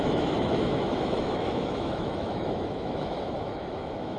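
Ocean surf washing and foaming over the rocks below, a steady rushing wash that slowly eases off.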